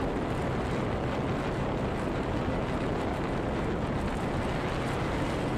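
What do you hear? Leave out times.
Vehicle travelling at speed: a steady, loud rush of wind and road noise with a constant low hum underneath, unchanging throughout.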